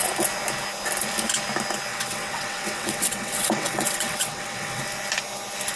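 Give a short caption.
Handling noise of a small circuit board and a plastic part being turned over and fitted together by hand: scattered light clicks and taps.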